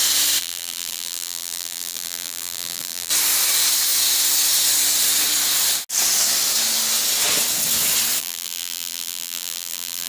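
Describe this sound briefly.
Truck-mounted carpet extraction wand drawing hot water back out of the carpet.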